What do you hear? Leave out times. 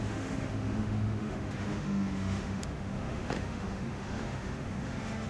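A boat engine's low, steady drone, with wind on the microphone and a few short clicks of fishing tackle being handled.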